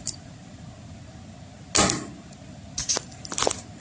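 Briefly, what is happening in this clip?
Irregular clicks, snaps and short scrapes of a plastic car door lock assembly and its lock cylinder being handled and fitted by hand.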